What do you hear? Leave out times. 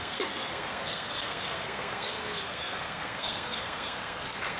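Forest ambience.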